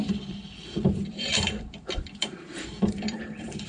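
A C-clamp being tightened against an old brake pad to push a disc brake caliper piston back into its bore, with irregular metallic clicks and knocks from the clamp screw and pad. The piston is being retracted to make room for thicker new brake pads.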